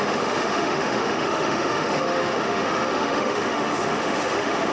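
Steady engine and drivetrain drone of a farm machine, heard from inside its closed cab.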